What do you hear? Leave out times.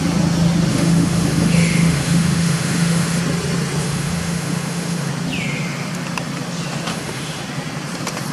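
Low, steady engine hum of a passing motor vehicle that swells and fades.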